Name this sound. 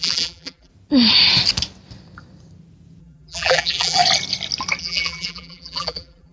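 pouring liquid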